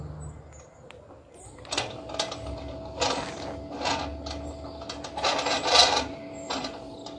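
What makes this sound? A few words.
gate motor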